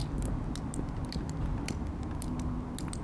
rainwater dripping from the roof; some drops hitting my deadcat (what i had not realized)
the city, the country & me: april 25, 2012
99 facets of rain
Berlin, Germany